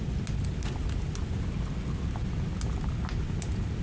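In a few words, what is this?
wood fire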